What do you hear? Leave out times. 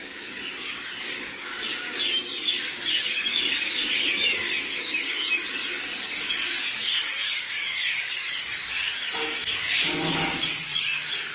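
A dense, continuous chorus of many small birds chirping, a constant mass of short high chirps.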